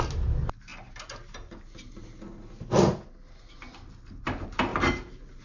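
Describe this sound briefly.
Metal tools and car suspension parts being handled, with scattered clanks and rattles.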